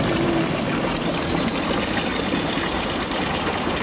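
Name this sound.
fountain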